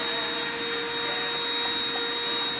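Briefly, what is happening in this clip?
Small handheld rotary drill running at a steady speed, its diamond bit grinding a hole through a piece of sea glass: a steady motor whine over a hiss.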